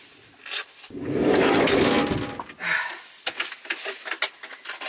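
Handling noises in a small enclosed space: a swelling rustle lasting under two seconds, then a run of light clicks and knocks as objects are moved about.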